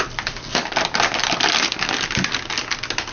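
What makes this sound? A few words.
anti-static bag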